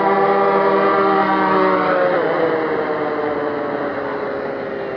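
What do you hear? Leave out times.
Ideafly MARS 350 quadcopter's motors and propellers whining steadily as it descends and lands itself under return-to-home.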